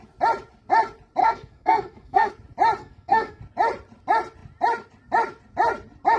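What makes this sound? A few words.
dog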